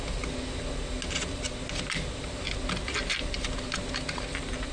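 A handful of faint, irregular light clicks of a thin metal tool tip tapping against the tiny plastic parts of an opened computer mouse's circuit board, as a small red part is being fitted back into its housing.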